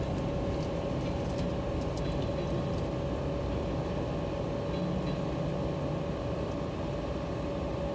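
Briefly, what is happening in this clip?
Freight train rolling away on the rails.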